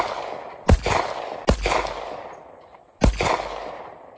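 Glock pistol firing: three sharp shots, the first two close together and the third after a longer gap, each followed by a short echoing decay, with the ring-out of another shot at the very start.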